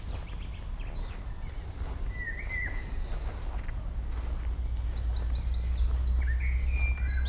strolling in a park-like garden, horses nearby. finally slowly approaching a garden party.
recorded june 21st, 2008.
project: "hasenbrot - a private sound diary"
Dortmund, Germany